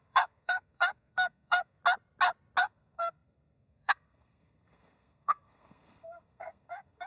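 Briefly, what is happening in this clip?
Hen turkey yelps on a hunter's mouth call.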